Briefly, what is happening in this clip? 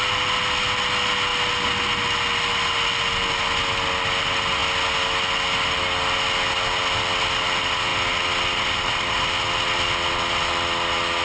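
Lambretta scooter's AF Rayspeed Rapido 225 two-stroke engine running steadily at cruising speed.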